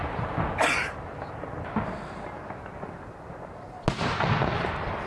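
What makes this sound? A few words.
fireworks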